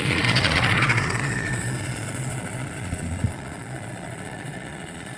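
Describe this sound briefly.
Motor vehicles passing along the road under a steady engine hum.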